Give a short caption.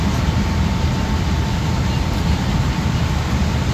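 Airliner cabin noise: a steady low rumble of engines and air, with a faint steady hum above it.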